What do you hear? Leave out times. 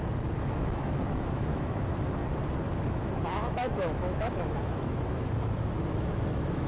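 Steady traffic noise from a moving motorbike in dense scooter traffic: engine and road rumble, heavy with wind on the microphone.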